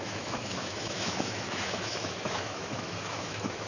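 An Alaskan Malamute wading through a shallow creek, its legs splashing in the water, over the steady rush of the flowing stream.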